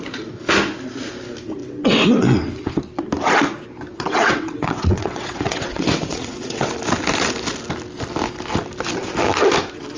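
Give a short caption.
Cellophane shrink-wrap on a trading card box crinkling and tearing as it is pulled off by hand, in irregular crackling bursts.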